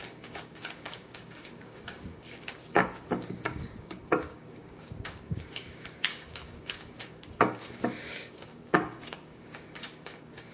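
A deck of oracle cards being shuffled and handled: a run of irregular clicks and taps of card on card, with a few sharper snaps.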